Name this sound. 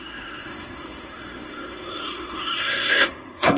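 drone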